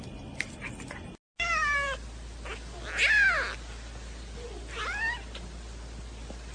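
A cat meowing three times, a bit under two seconds apart: the first falls in pitch, the second is the loudest and rises then falls, the third rises.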